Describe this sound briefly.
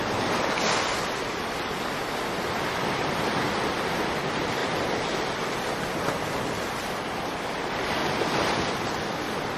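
Atlantic Ocean surf breaking on a sandy beach.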